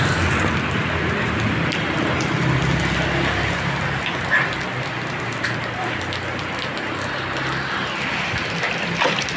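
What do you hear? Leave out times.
Steady rain falling on a wet concrete yard and puddles.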